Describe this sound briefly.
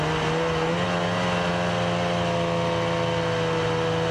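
Snowmobile engine running steadily at cruising speed, heard from on board along with track and wind noise.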